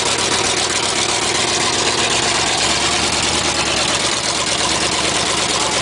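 Pickup truck engine running steadily while the truck pulls on a tow strap hooked to an overturned mud truck in deep mud.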